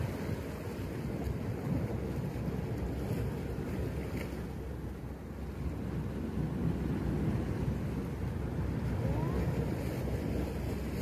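Steady wash of sea waves against a rocky shore, with wind buffeting the microphone.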